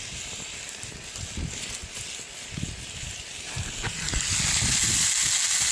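Wind buffeting the microphone with a few small clicks of sticks being handled. About four and a half seconds in, a loud steady sizzle starts: trout frying in a pan over a wood fire.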